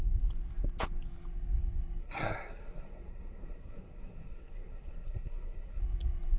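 A person's heavy sigh, one breathy exhale about two and a half seconds in, over a steady low rumble and faint hum.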